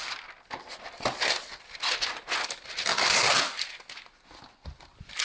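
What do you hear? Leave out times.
Parchment paper rustling as it is pulled off the roll.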